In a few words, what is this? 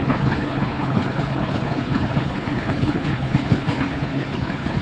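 diesel train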